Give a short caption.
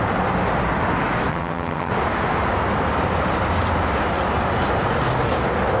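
Street traffic: motor vehicle engines running and passing.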